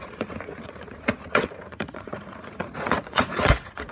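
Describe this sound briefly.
Packing tape on a cardboard toy box being cut with a small blade and the box pulled open: irregular scraping, tearing and crinkling.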